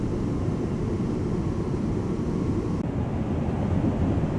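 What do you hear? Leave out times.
Steady low rumble inside the saloon of a Class 350 Siemens Desiro electric multiple unit running along the line.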